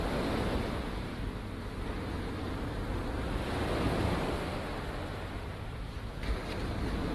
淺水灣, 三芝區後厝里, New Taipei City - Sound of the waves
Waterfront Park, At the beach, Sound of the waves, Aircraft flying through
Sanzhi District, New Taipei City, Taiwan